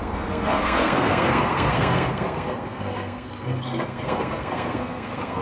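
Heavy diesel engine of a wheel loader running under load as it dumps a bucketful of coal into a dump truck's steel bed. The coal pours in with a loud rush that is strongest from about a half to two and a half seconds in, then the engine carries on steadily.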